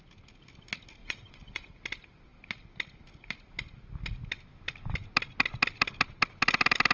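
Paintball markers firing: scattered single shots that come more and more often, then a fast, continuous burst of rapid fire for about the last second and a half.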